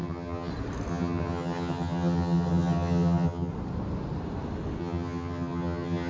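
Street traffic at a busy intersection: car engines running and passing. A low engine note builds and then drops off suddenly about halfway through.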